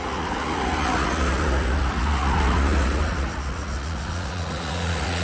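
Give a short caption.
A car driving past.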